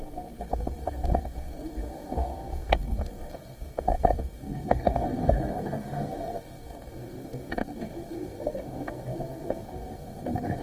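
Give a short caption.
Underwater sound heard through an action camera's waterproof housing: a steady muffled rumble and gurgle of a scuba diver's exhaled bubbles, with a few brief hisses of breaths drawn through the regulator.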